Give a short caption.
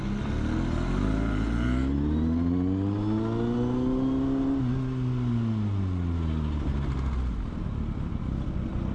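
Kawasaki Z800's inline-four engine through a Yoshimura slip-on exhaust while riding in slow town traffic.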